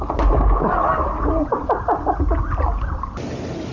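Water splashing and sloshing in a hot tub right at a water-spattered action camera, with a heavy low rumble and many short knocks and gurgles. About three and a half seconds in it gives way to the steady hiss of the hot tub's jets churning the water.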